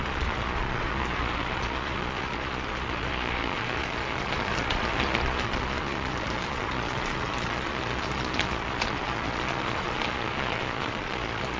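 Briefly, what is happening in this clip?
Steady rainfall, a faint continuous hiss that swells and eases slowly, with a few sharper drop ticks here and there.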